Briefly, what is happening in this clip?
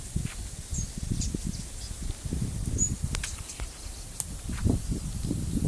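Wind buffeting the microphone in irregular gusts, a low uneven rumbling, with a few faint high bird chirps.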